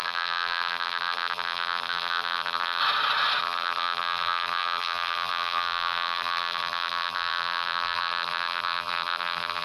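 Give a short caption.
HO scale model train running steadily: the Athearn Genesis ES44AC locomotive's motor and gears whirring, with the metal wheels of the locomotive and freight cars rattling along the track.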